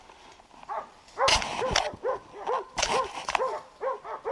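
Hunting dogs barking in a fast, continuous run, about four barks a second, with two louder, harsher bursts in between. The dogs are baying at a wild boar they have brought to a stop.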